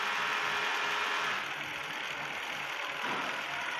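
Multi-needle industrial smocking-stitch sewing machine running steadily while stitching fabric, a constant mechanical hum that turns a little quieter about one and a half seconds in.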